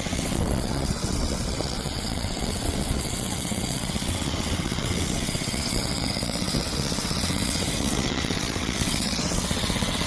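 Crawler blast-hole drill rig and its towed diesel air compressor running steadily, a low machine noise with a fast, even pulsing.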